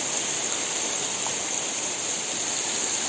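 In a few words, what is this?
stream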